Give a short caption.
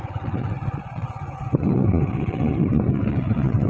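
Yamaha motor scooter's engine running steadily while being ridden, under a low rumble that swells and fades.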